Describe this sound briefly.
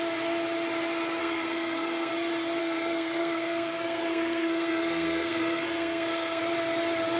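A few clicks.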